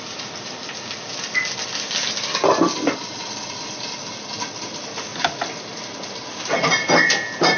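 Shungiku chijimi frying in a pan, sizzling faintly. A couple of knocks on the pan about two and a half seconds in, and metal clatter near the end.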